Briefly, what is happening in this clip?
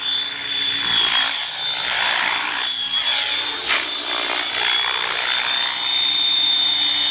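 KDS 700 V2 radio-controlled helicopter spooling up.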